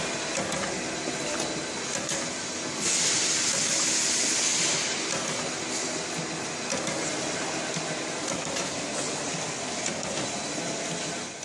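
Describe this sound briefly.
SAVEMA feeder-conveyor belt and thermal transfer printer running.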